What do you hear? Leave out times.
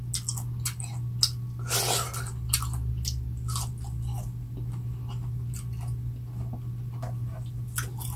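Biting and chewing watermelon slices close to the microphone: wet, crisp crunches, with about five louder bites spread through and many small chewing clicks between them.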